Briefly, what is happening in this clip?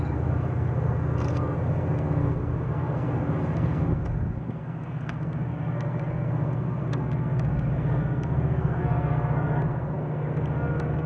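Diesel locomotives of the Chepe passenger train running with a steady low engine sound.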